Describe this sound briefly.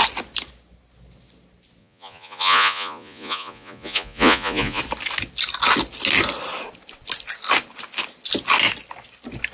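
Crispy Kyochon Salsal fried chicken being bitten and chewed close to the microphone.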